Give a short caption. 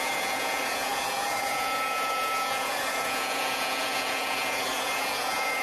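Small handheld electric hair dryer running steadily, its air stream aimed down onto the canvas to push wet acrylic paint in a Dutch pour, with a faint steady motor whine over the rush of air.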